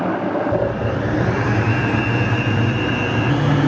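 Countertop blender motor running steadily, blending coffee with coconut cream and MCT oil into a frothy, creamy mix. Its pitch steps up a little about three and a half seconds in.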